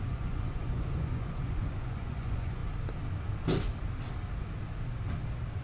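Crickets chirping in an even, steady pulse of about four to five chirps a second, over a low background rumble. A single sharp click comes a little past halfway.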